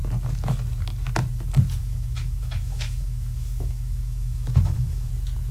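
Kittens scampering and batting small toy balls on a sheet-covered floor: scattered light taps and rustles, with sharper knocks about one and a half and four and a half seconds in, over a steady low hum.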